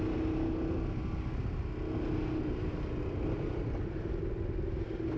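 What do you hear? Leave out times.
KTM 1290 Super Duke R's big V-twin engine running at low, steady revs while riding slowly in traffic, its note wavering only slightly, over a low rumble of wind and road noise.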